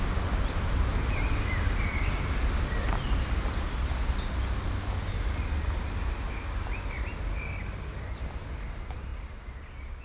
watertje in park / little brook in park
watertje in park, vogels / little brook in park, birds
Nederland, European Union, 7 May, ~15:00